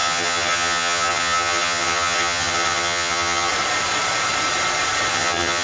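Small handheld heat gun running steadily: an even blowing hiss with a faint high whine, warming a piano hammer to soften the glue around a broken shank stub.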